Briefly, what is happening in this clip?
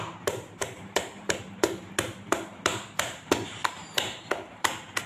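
A hand beating a runny flour-and-water batter for regag bread in a plastic bowl.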